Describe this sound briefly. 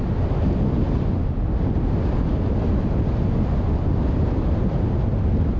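Steady road noise from a car driving along: tyre roar on the asphalt mixed with wind rushing over the camera microphone, even and unbroken.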